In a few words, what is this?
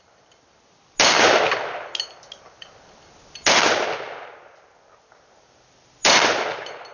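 pistol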